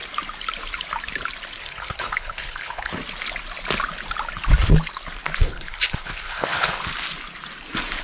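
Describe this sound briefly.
Small trickle of water running over rocks in a narrow trailside channel: a steady light splashing hiss.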